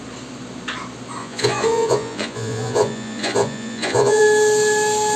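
Jinka AC1351 NXL vinyl cutting plotter's stepper motors driving the cutting head and sheet in short whining moves with clicks between them, then one long steady whine from about halfway in as the carriage travels at full speed.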